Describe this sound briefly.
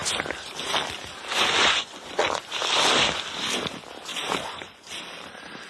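Footsteps in deep snow.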